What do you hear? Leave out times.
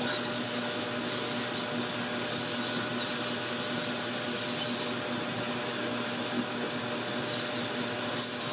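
Dental lab rotary handpiece spinning a sanding arbor band, running steadily with a motor hum under the hiss of grinding as it trims a vacuum-formed plastic reduction guide.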